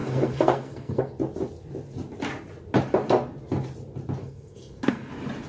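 Irregular knocks and scraping of a stainless-steel Crock-Pot slow cooker being turned around on a wooden tabletop.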